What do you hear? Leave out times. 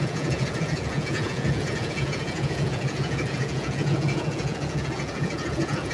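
1969 Massey Ferguson 186 combine harvester working through standing grain: its Perkins A4.212 four-cylinder diesel engine and the harvesting machinery make a loud, steady noise throughout.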